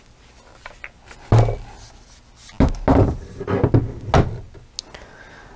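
A Chinese Type 88 Hanyang rifle being turned over on a wooden table: one sharp thunk about one and a half seconds in as it is set down, then several lighter knocks and bumps of the stock against the tabletop.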